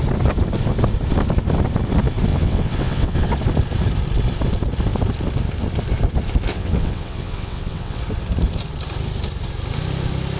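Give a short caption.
Motorcycle ride.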